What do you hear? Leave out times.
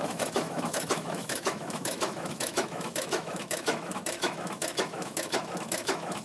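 MODAG stationary gas engine running steadily, its mechanism giving a fast, even clatter of clicks.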